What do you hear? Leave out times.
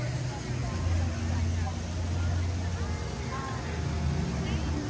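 Chatter of passing crowd voices over a steady low rumble.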